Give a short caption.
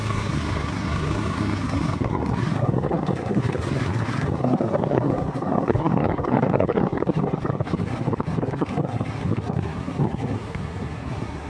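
Motorcycle engine running steadily as the bike is ridden at low speed, heard from the rider's seat.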